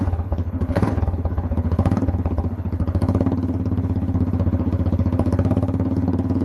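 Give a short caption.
Tillotson 212cc single-cylinder four-stroke go-kart engine, cold, running through a long straight-pipe header.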